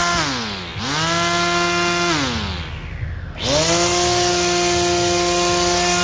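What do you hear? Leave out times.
Ryobi 110 V, 400 W electric string trimmer's motor running at a steady high whine.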